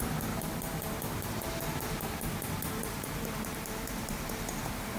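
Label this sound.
scissors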